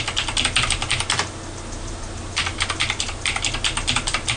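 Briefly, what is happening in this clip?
Computer keyboard typing, quiet.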